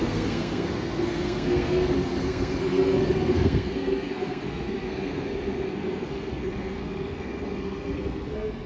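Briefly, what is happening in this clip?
Electric passenger train running: a loud, steady rumble with a high whine over it, and lower tones that slowly rise and fall in pitch as the train's speed changes.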